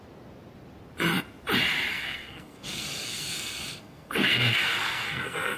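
A man breathing heavily and yawning as he wakes and stretches in bed: a few breathy snorts and exhales start about a second in, and the loudest is a long, groaning yawn near the end.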